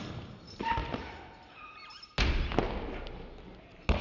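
A rubber ball thudding on a concrete floor: a sharp hit at the start, a couple of smaller knocks about a second in, and a heavier thud about two and a half seconds in.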